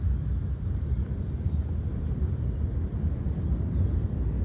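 CSX freight train rolling past, a steady low rumble.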